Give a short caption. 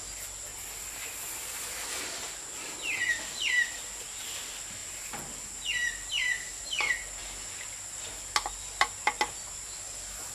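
Outdoor forest sound: insects droning steadily on one high note, with a bird repeating short chirping calls, mostly in pairs, several times.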